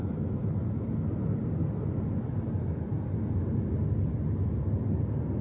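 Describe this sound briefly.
Steady low rumble of tyre, engine and wind noise heard inside a vehicle cabin cruising at highway speed.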